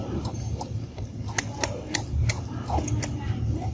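Baby monkeys sucking milk from plastic feeding bottles: soft suckling noise with a handful of sharp wet clicks and smacks in the middle.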